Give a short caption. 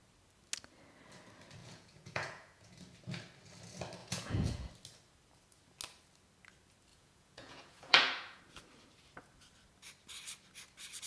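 Marker pen writing on paper, with rustling and handling close to a lapel microphone.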